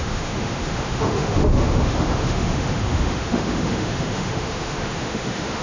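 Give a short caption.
Steady rain with rolling thunder.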